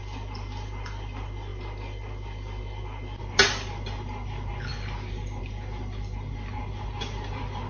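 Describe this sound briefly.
A fork and spoon clinking against a ceramic bowl.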